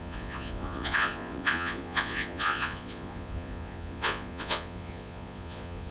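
A small steel bowl and spoon clinking against a glass mixing bowl as crushed garlic is tipped and scraped onto chopped raw mango. About six short, sharp clinks come over the first five seconds.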